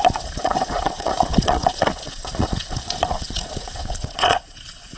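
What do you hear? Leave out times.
Underwater sound picked up by a camera underwater: a continuous bubbling, rushing water noise with many scattered sharp clicks and a few louder knocks.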